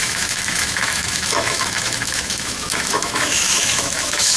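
Sabudana vada balls sizzling gently in ghee in a non-stick appam pan over a low gas flame. A few light clicks of a steel spoon against the pan come as they are turned, and the sizzle grows louder near the end.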